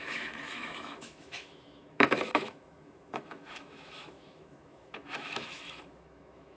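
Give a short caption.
Plastic toy pet figures and small pencils being handled and set down on a wooden tabletop.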